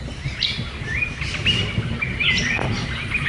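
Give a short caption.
Birds chirping and calling in many short, repeated notes, over a steady low background noise.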